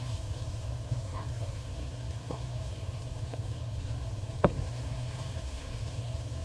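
A rice paddle scooping cooked rice out of a metal pot, with a few light clicks and knocks of the paddle against the pot, the sharpest about four and a half seconds in. A steady hiss and low hum sit underneath.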